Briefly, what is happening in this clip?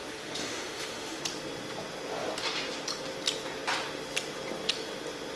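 A person chewing food with wet mouth clicks and lip smacks coming at irregular intervals.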